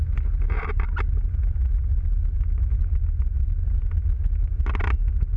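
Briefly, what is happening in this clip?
A car driving steadily on a country road, heard from inside the cabin: a constant low rumble of engine and tyres.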